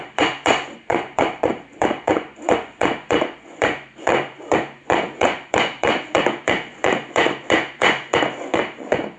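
Rubber mallet tapping a Ninebot ES4 front tire round a 3D-printed jig in a steady run of blows, about three a second. The tapping stretches the wet, soaped tire bead evenly so it can move onto the rim.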